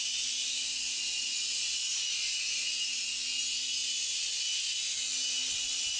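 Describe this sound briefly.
Syma S110G mini coaxial RC helicopter in flight: the steady high whine of its small electric motors and spinning rotors. The pitch wavers a little now and then as it is steered.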